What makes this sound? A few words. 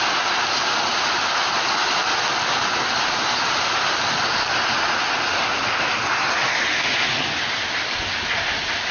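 rain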